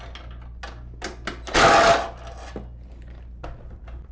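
Cordless impact driver with an 8 mm socket on an extension hammering for about half a second, near the middle, as it breaks loose a small engine bolt. Light clicks of the socket and tool being handled come before and after.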